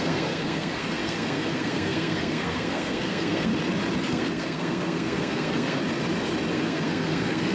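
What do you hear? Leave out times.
Freight cars (boxcars, coil-steel cars and tank cars) rolling past close by: a steady, loud rolling noise of steel wheels on rail.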